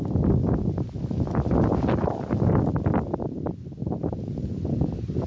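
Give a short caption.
Strong wind buffeting a phone's microphone in uneven gusts.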